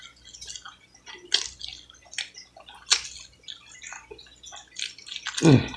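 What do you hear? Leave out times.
Close-miked eating sounds: wet chewing and smacking on sauce-covered fried chicken, with sticky tearing as the meat is pulled apart by hand. Short irregular crackles throughout.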